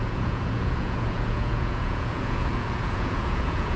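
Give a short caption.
City street traffic: a steady low rumble of vehicles.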